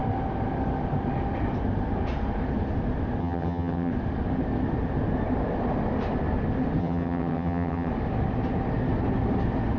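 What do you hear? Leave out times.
Running sound inside a JR East E217 series electric train's motor car, fitted with a Mitsubishi GTO inverter and MT73 traction motors, at speed. Steady traction motor and gear whine rides over rumbling wheel and track noise.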